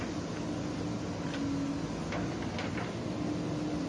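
JCB backhoe loader running steadily with a constant hum while its bucket digs into soil, with a few sharp metallic knocks from the bucket and arm in the middle.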